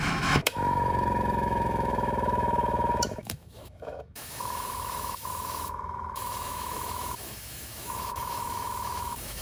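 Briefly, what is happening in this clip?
Paint being sprayed onto plastic model kit parts.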